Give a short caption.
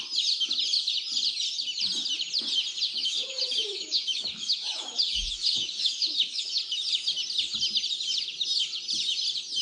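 A brood of young chicks peeping constantly, many high chirps overlapping into a continuous chatter.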